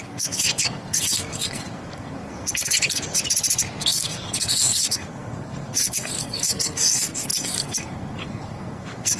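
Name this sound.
animal squeaks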